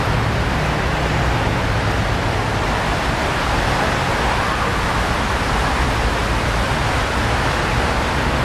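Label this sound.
fountain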